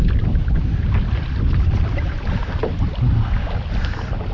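Wind rumbling on the microphone, the loudest sound, over small splashes and drips from a kayak paddle in calm river water.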